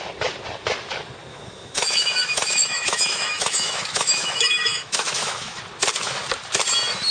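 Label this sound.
shotgun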